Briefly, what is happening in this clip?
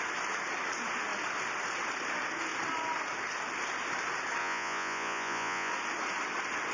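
Audience applauding steadily.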